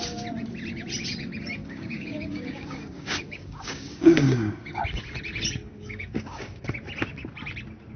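Domestic ducklings peeping: many short, high calls overlapping throughout. Scattered clicks and knocks, and a brief low falling sound about halfway through, which is the loudest moment.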